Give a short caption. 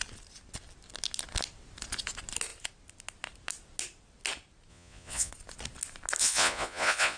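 A Kinder Joy egg being unwrapped by hand: its foil wrapper crinkles and tears, with sharp clicks and cracks from the plastic egg.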